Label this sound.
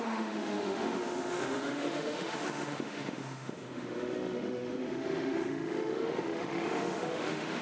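motorcycle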